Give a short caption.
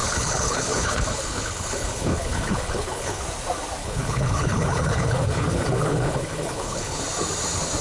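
Scuba diver breathing through a regulator, heard underwater.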